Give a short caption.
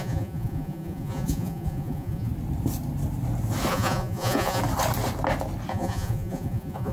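Paper pages of a workbook rustling as they are handled.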